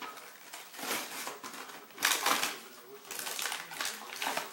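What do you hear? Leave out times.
Foil blind-bag packet of toy figures crinkling and tearing in the hands as it is opened, in irregular rustling bursts.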